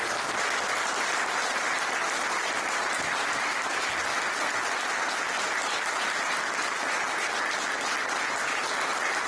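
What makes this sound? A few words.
applause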